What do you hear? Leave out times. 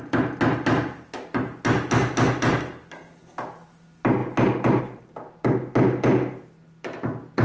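Quick runs of light hammer taps on a nylon knockdown tool against a 2009 Kia Sportage's steel door skin.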